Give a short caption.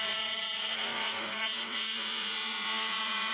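Makita 18V cordless oscillating multi-tool running with its blade cutting into a plastic sheet.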